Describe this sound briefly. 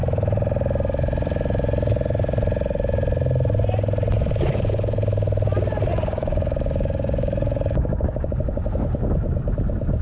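A fishing boat's motor runs steadily.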